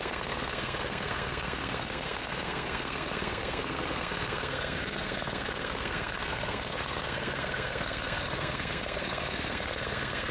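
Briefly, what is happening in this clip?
Helicopter running on the ground with its main rotor turning: a steady high turbine whine over the even, rhythmic beat of the rotor blades.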